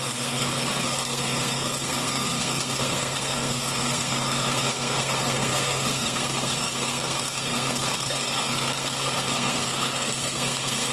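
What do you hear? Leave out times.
Gas-shielded MIG welding arc crackling steadily as a weld bead is run on a steel mounting tab.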